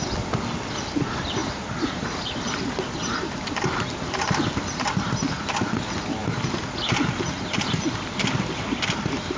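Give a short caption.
Hoofbeats of a dressage horse trotting on sand arena footing: a run of short, soft knocks.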